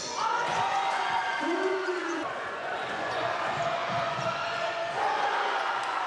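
Basketball game in a large gym: the ball bouncing on the hardwood court among voices shouting from the players and crowd.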